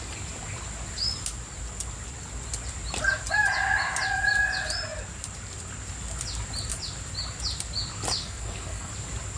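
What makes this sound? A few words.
rooster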